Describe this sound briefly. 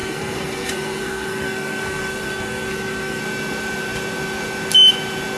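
Hyundai Wia L150A CNC lathe powered up and standing idle, giving a steady electrical and mechanical hum of several constant tones.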